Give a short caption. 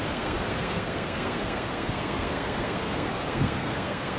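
Steady, even hiss of noise that does not change, with no clear events in it.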